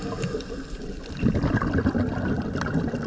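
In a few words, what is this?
water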